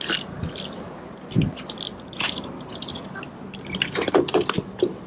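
Footsteps in slide sandals on a wooden pier deck: irregular slaps, clicks and scuffs, bunching up past the middle, with one sharp slap near the end.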